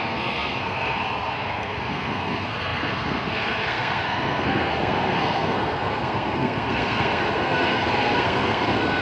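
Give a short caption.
Jet engines of a twin-engine widebody airliner running at high power as it rolls down the runway, with a steady whine over a broad roar.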